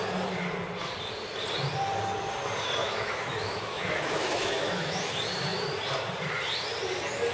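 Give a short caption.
Electric radio-controlled F1 cars running on an indoor track: their motors give high whines that rise in pitch over and over as the cars accelerate, over a steady hiss of tyres on the carpet.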